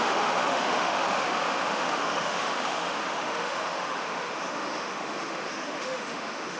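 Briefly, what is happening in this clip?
Forest ambience: a steady rushing hiss that slowly fades.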